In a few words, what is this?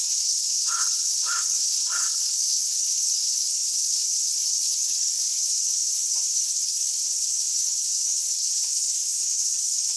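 crow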